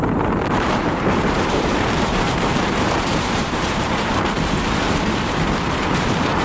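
Steady wind buffeting the microphone, with the wash of waves on open sea.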